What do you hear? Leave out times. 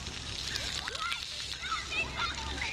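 Ground-level fountain jets spraying up and splashing steadily onto wet paving.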